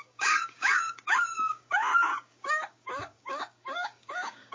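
Ten-day-old Alaskan Malamute puppy crying in a quick run of short, high-pitched cries, about three a second, growing quieter toward the end.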